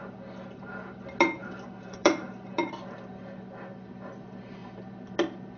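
A metal spoon clinks against a ceramic rice bowl in about five sharp knocks. The loudest come about a second and a half and two seconds in, and two more come near the end.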